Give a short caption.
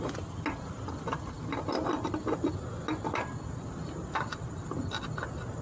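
Scattered light clicks and taps of hands working a new oil filter onto its mount by hand, done by feel under the car.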